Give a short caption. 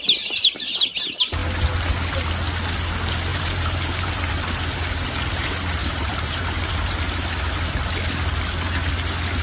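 A crate full of baby chicks peeping.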